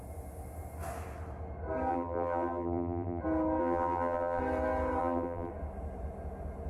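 Ferromex diesel locomotive sounding its multi-chime air horn twice, a short blast and then a longer one of about two seconds, over the steady low rumble of its engine as it rolls past close by.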